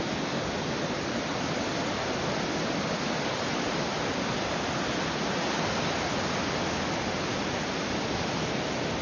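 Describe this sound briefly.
Small ocean waves breaking and washing up a sandy beach.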